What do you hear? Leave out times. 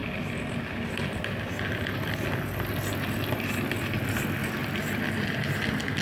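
HO-scale model steam locomotive running past on the layout track: a steady whirring rumble of its motor and wheels on the rails.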